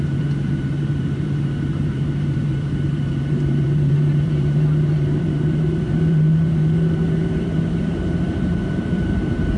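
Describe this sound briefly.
Boeing 737-700's CFM56-7B jet engines heard inside the cabin from a seat over the wing: a steady hum while the jet moves onto the runway.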